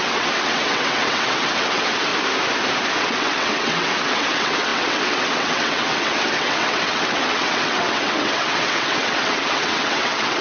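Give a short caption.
Steady rush of water spraying and splashing into a shallow tank of catfish fry.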